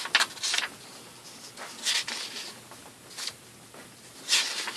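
Printed paper pages of a stapled picture book being turned by hand, rustling in several brief swishes.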